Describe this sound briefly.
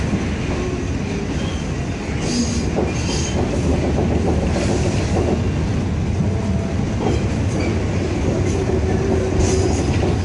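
A State Railway of Thailand ordinary passenger train, hauled by an ALS diesel locomotive, rolling slowly into a terminus, heard from inside the coach. There is a steady low running rumble, with clicks and clatter of the wheels over rail joints and points and a few short wheel squeals.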